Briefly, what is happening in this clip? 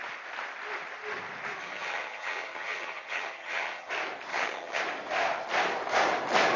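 Audience applauding.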